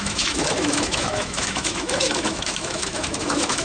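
Domestic pigeons cooing softly, with scattered light clicks and taps through it.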